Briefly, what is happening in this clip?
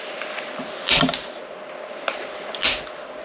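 Sharp plastic clicks from an old car key shell being worked by hand as a glued-in part is pried free.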